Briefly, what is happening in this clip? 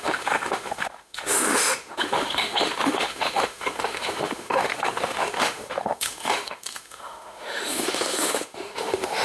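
Close-miked eating: wet chewing and mouth sounds from a mouthful of budae-jjigae with ramen noodles and soybean-sprout bulgogi, steady throughout.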